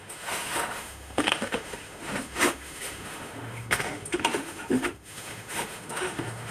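Thin plastic carrier bags crinkling and rustling as they are handled and pushed into a plastic bottle, in a run of irregular crackles.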